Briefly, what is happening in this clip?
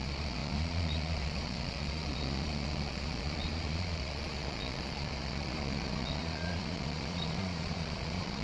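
Low engine drone, its pitch shifting a few times.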